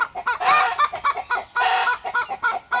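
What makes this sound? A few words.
chicken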